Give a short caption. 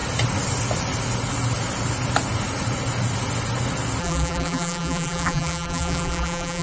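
Onions, tomatoes and meat sizzling in a nonstick frying pan as a wooden spatula stirs them. A few short knocks come as the spatula hits the pan, over a steady background hum.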